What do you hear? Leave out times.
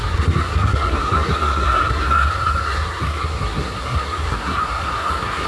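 H0 scale model train running on the layout track: a low rumble of wheels with small irregular clicks, under a steady high whine.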